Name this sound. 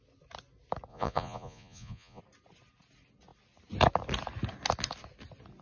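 handling noise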